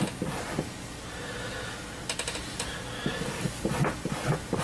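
Computer keyboard keys pressed in scattered taps. There is a quick run of light clicks a little before the middle and a few louder taps in the second half.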